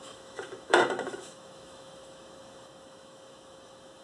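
A single sharp clack with a brief rattle about a second in, from a hot glue gun being picked up off the table. A faint steady electrical hum runs underneath.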